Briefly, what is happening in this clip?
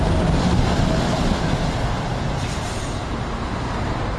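Heavy lorry passing close by, its diesel engine giving a strong low drone with road noise.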